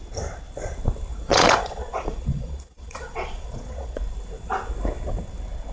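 A dog gives a single short, loud bark about a second in, with faint rustling and small clicks around it.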